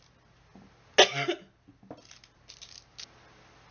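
A single loud cough about a second in, followed by a few light clicks and rustles as plastic packaging is handled.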